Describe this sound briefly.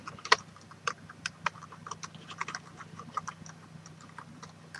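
Stiff kraft cardstock crackling and rustling as hands press a glued flap of a small folded box together. The crackles come in short clusters.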